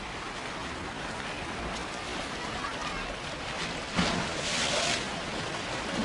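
Outdoor seaside ambience: a steady wash of noise like surf, with faint voices. About four seconds in a sudden louder rush of noise lasts about a second.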